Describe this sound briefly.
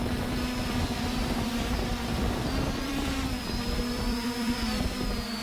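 Multirotor drone's electric motors and propellers running with a steady whine, wind rushing over the microphone.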